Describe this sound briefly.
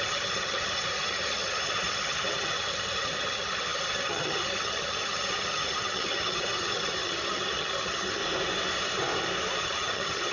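Steady hiss of steam from a standing live steam locomotive, Texas State Railroad #30, a 1917 Baldwin 2-8-2 Mikado, with a few faint steady tones running through the hiss.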